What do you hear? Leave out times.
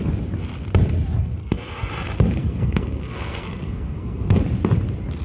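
Aerial fireworks shells bursting: about eight sharp bangs at uneven intervals.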